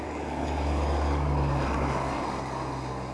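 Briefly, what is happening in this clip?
A vehicle passing on the road over the bridge.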